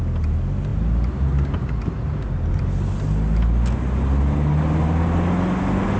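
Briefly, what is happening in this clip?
Car engine and road noise heard from inside the car while it is driven. A steady low rumble eases off.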